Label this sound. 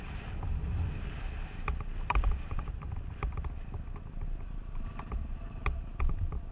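motorcycle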